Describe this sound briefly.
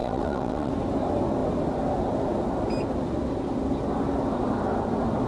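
Steady roadside traffic rumble.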